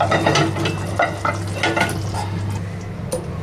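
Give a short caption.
Half-cooked chicken pieces scraped from a pan into simmering tomato gravy in a steel kadai, with repeated clinks and scrapes of the spoon against the pans over a light sizzle.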